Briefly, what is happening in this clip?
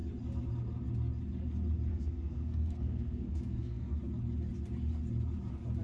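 Steady low rumble and hum of the Aeri de Montserrat cable car cabin running along its cables, heard from inside the cabin.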